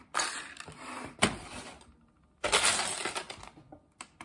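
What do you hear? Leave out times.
Loose plastic Lego bricks clattering and rattling in a clear plastic tub as a hand rummages through them. There are irregular bursts.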